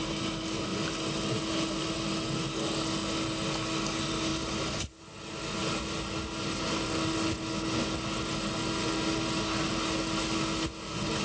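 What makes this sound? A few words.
background hum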